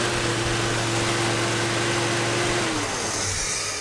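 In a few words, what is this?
car engine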